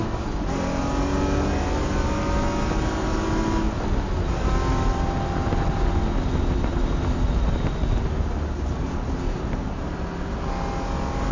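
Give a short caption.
Race car engine heard from inside the cabin, running hard at high revs through a lap.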